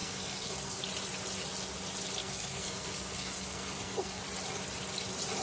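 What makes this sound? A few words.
water tap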